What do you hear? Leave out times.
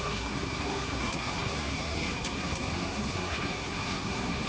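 Steady rumble and hiss of a busy sausage grill stall.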